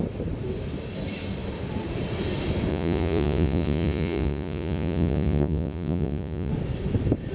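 Loaded freight cars of a passing coal train rolling by: a steady low rumble of steel wheels on rail, with sharp clanks as the wheels cross rail joints. A thin wheel squeal rises above it for a few seconds, starting about a second in.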